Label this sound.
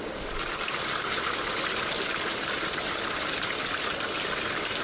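water pouring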